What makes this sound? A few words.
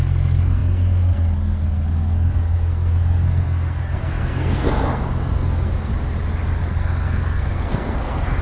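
car engine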